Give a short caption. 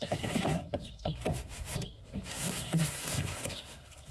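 Irregular knocks, clicks and scrapes of plastic parts being handled as a plastic strainer lid and a downpipe are fitted into the top opening of an IBC water tank.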